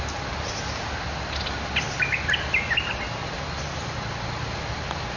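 A bulbul sings one short phrase of quick, chirpy notes about one and a half seconds in, over a steady hiss of falling rain. A single tick sounds near the end.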